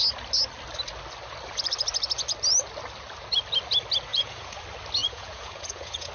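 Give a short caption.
Van Hasselt's sunbird (kolibri ninja) singing: rapid runs of high, thin chirps and short trills with brief pauses between phrases, over a steady background hiss.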